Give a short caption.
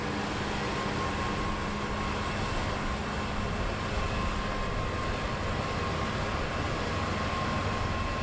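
The 790 hp Fendt Ideal 10T combine running steadily under harvesting load.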